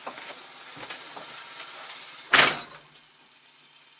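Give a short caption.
Inside the cab of a Yanmar YT333 tractor: the engine runs loudly with a rattling clatter.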